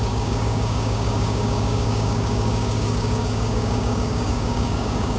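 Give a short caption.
Diesel passenger train running, a steady low rumble.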